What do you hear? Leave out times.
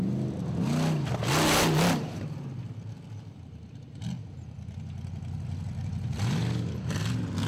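Rock bouncer buggy's stroked LS V8 engine revving hard and unevenly as it races over a dirt track, its pitch climbing and dropping again and again.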